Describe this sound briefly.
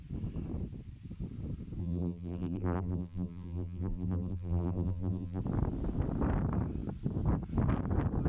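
Wind buffeting the microphone outdoors: a loud, low rumble that rises and falls irregularly.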